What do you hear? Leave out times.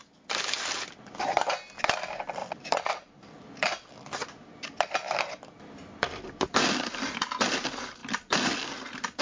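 Biscuits and their plastic packaging crackling and clicking as they are handled.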